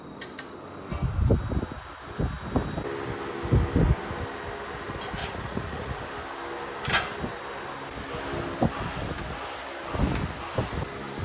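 Knocks, clicks and dull thumps of a steel crash guard and its mounting hardware being handled and fitted against a motorcycle frame, with one sharp metallic click about seven seconds in. A steady hum runs underneath.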